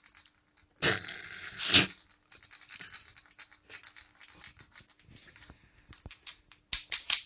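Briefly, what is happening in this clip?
Close handling noise of hands working small objects over a plastic plate: scraping and rustling bursts, light ticks and taps.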